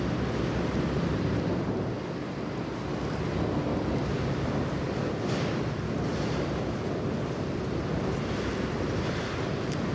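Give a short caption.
Steady wind buffeting the microphone over choppy river water, with a low steady engine drone from a passing pusher tug and barge.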